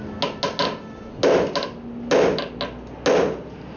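Hammer striking a steel punch held on a broken bolt in rusty car body metal: a few light taps, then three heavy blows about a second apart.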